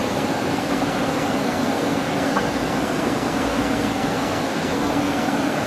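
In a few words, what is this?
machine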